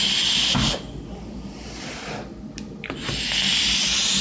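A person blowing out breath in two long breathy hisses, one at the start and one about three and a half seconds in, each about a second and a half, with a soft knock in between: vape vapour being exhaled after a hit from a rebuildable dripping atomizer.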